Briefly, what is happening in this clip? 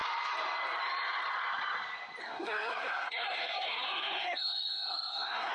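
Live high-school basketball game sound in a gym.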